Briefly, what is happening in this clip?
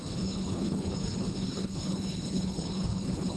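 Multicopter's brushless motors (Robbe Roxxy 2827-34) driving Graupner 11x5 propellers: a loud steady hum with higher tones, heard close up from the camera on board.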